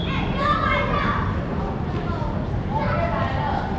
Sec., Beitou Rd., Beitou Dist., Taipei City - Traveling by train
under the track, MRT train sounds
Please turn up the volume a little., Zoom H2n MS+ XY